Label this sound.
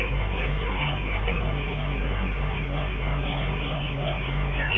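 songbird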